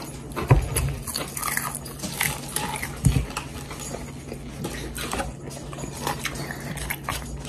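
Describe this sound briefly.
Close-up eating sounds: crunching and chewing of crisp double-fried fries and cheeseburgers, with many short sharp crunches over a steady low hum.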